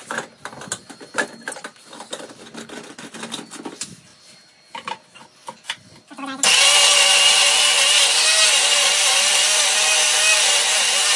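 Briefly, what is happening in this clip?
Scattered clicks and knocks of handling.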